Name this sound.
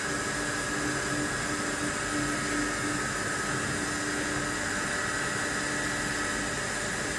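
EDM machine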